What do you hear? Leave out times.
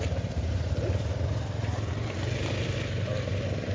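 Motorcycle engine running steadily, ridden slowly along a muddy track.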